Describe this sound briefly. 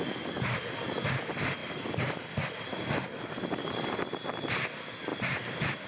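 Jet-powered semi truck's jet engines running at full power down the runway.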